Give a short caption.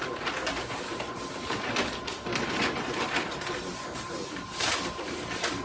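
Xuan paper rustling and sliding over a felt mat as the sheet is shifted and smoothed by hand, in a string of short, soft rustles.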